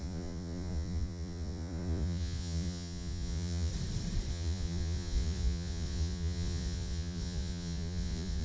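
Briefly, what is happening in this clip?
Motorcycle engine running steadily under wind rush on the microphone.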